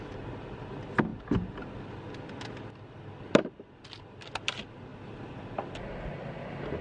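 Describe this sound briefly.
Items clunking as they are handled and set down.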